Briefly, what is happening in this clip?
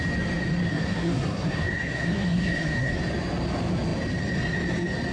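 Covered hopper cars of a freight grain train rolling past close by: a steady rumble of steel wheels on rail, with high-pitched wheel squeal coming and going.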